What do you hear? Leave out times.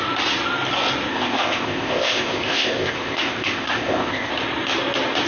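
Moong dal deep-frying in hot oil inside a steel mesh strainer: a steady sizzle with a settled froth, the sign that the dal has turned crisp and is ready to come out.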